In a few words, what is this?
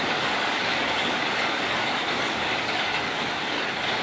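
rain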